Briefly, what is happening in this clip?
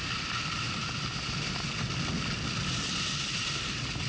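Wind rushing over a moving camera's microphone during a downhill ski run, with skis hissing on the snow that swells in several louder surges.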